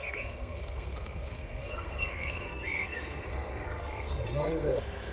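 A cricket chirping in a steady, rapid series of high pulses, about four or five a second.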